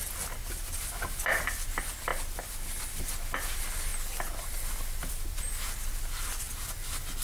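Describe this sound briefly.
Cloth towel wiping and rubbing the scooter's variator pulley face, cleaning off grease so the belt won't slip.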